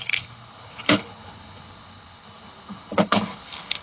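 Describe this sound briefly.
Irregular clicks and metal clinks as an Umarex Legends S25 .177 CO2 revolver, its speedloader and metal cartridge shells are handled on a wooden table.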